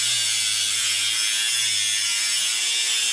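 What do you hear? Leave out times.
Angle grinder with a cutoff disc cutting through aluminum siding: a loud, steady cutting noise, the motor's pitch wavering under load.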